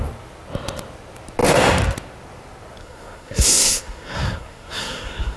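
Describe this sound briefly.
A person breathing hard and unevenly.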